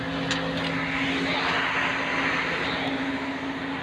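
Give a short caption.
Excavator's diesel engine and hydraulics running steadily, heard from inside the operator's cab, with a constant pitched hum and scattered knocks and rattles.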